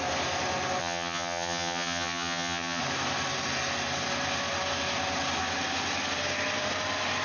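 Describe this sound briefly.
Rear helper diesel locomotives of a freight train, TCDD DE24279 and DE33069, running away along the line. Their engines' steady drone slowly fades as they recede, over a thin high whine that edges up in pitch.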